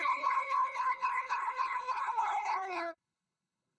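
A cat's long, loud yowl held for about three seconds, dropping in pitch near the end before it cuts off.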